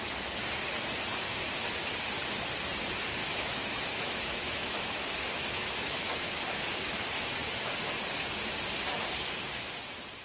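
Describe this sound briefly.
Steady rain falling on leaves, rocks and wet stone paving, an even hiss of countless drops.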